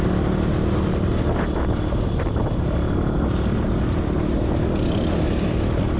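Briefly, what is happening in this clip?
ATV engine running steadily under way, its pitch rising and falling slightly as the throttle varies.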